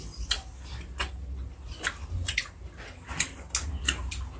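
Fresh lychees being peeled and eaten: irregular sharp clicks and smacks of shells cracking and of the fruit being chewed and sucked, several a second.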